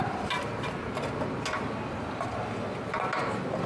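Scattered light metallic clicks and clinks of engine parts and tools being handled while a small engine's crankcase is taken apart, with a sharper pair of clinks a little past three seconds in.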